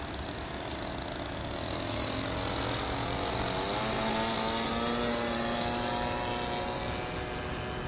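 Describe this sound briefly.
Small two-stroke engine of a 20cc radio-controlled Cessna 182 model flying past overhead.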